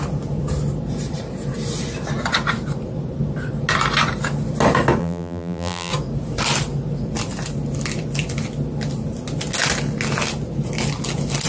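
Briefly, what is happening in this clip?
Crinkling and tearing of paper and plastic wrappers unwrapped by hand, with many sharp clicks and taps of small parts and a pen case being handled. A faint steady low hum runs underneath.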